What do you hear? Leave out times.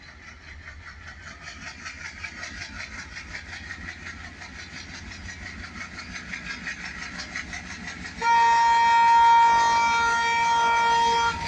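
WDM-3D ALCO diesel locomotive hauling an LHB passenger train as it approaches, its rumble building steadily.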